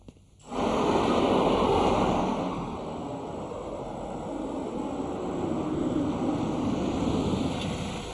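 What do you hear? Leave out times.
A car drives up.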